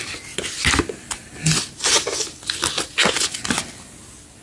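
Rustling and crackling of craft-kit packaging as a cardboard embroidery-floss organizer card is handled, with sharp crinkles about a second in and again past three seconds, stopping about four seconds in.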